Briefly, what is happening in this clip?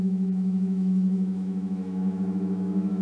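Large gong played with a padded mallet.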